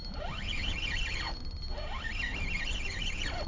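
Daiwa Freams spinning reel working while a hooked pike is played: the drag ratchets out line in bursts of a second or so, with short pauses between.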